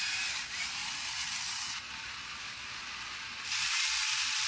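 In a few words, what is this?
hiss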